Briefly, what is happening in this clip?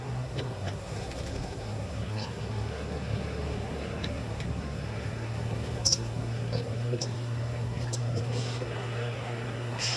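Outdoor bush ambience with scattered short, high bird chirps and calls over a steady low hum.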